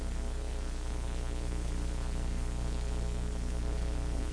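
Steady low electrical mains hum over faint hiss: room tone with no other distinct sound.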